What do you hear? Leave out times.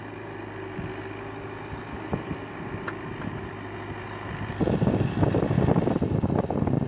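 Diesel vehicle engine running loud and steady up close. After a sudden cut, the Fiat 640's four-cylinder diesel tractor engine hums steadily at a distance as it pulls a tillage implement through sand.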